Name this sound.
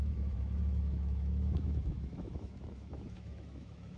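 car engine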